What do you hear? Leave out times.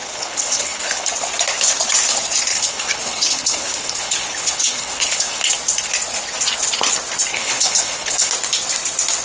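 Several cats crunching dry kibble off a tile floor: a steady scatter of small, irregular crunches and clicks.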